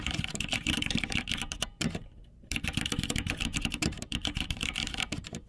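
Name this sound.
clicking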